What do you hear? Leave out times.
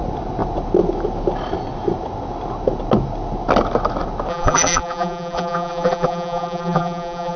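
Steady engine and road hum inside a car's cabin as it creeps along slowly, with scattered light clicks and knocks.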